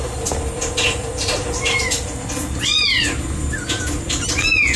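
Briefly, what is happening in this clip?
Kittens mewing: a series of thin, high cries, each falling in pitch, about a dozen spread through the stretch, some overlapping. Faint clicks and rustling lie underneath.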